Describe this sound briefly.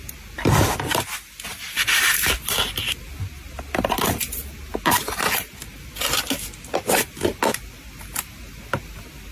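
Scattered light taps and scrapes of small items handled on a tabletop.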